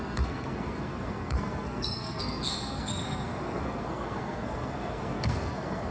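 A basketball bouncing on a hardwood gym floor, three separate thumps, with a few short high sneaker squeaks near the middle as the player moves into a jump shot. A steady rushing noise runs underneath.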